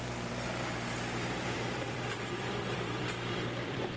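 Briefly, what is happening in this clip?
John Deere farm tractor's diesel engine running steadily under load as it pulls a weight-transfer sled down the dirt track, holding an even pitch.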